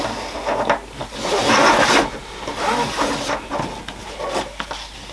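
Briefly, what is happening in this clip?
Webbing strap being pulled through the slots of a plastic side release buckle.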